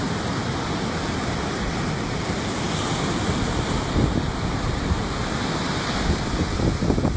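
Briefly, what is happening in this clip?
Rough surf breaking and washing up a sandy beach, a steady rush of waves, with wind rumbling on the microphone.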